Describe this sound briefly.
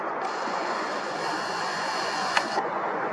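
Handling clicks from a Nikon Coolpix P1000 superzoom camera.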